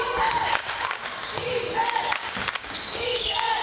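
Basketball being dribbled on a hardwood court, a run of irregular sharp knocks, with players' voices calling out in an echoing sports hall.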